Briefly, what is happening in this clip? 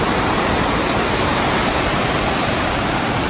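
Waterfall rushing through a rock gorge.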